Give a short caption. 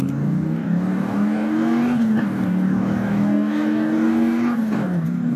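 Dodge Ram SRT-10's Viper-derived 8.3-litre V10 accelerating hard from low speed, heard from inside the cab.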